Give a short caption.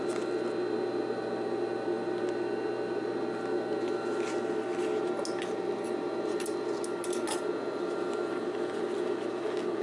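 Singer 241-12 industrial sewing machine running steadily, stitching through upholstery material with an even hum.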